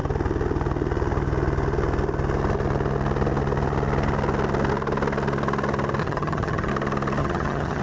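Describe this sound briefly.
Helicopter flying low overhead, a steady rotor and engine sound with a low hum.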